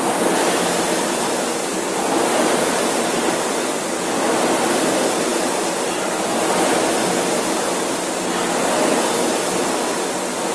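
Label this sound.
rowing machine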